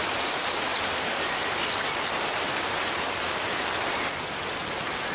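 Small waterfall splashing into a foaming pool: a steady rush of falling water that eases slightly about four seconds in.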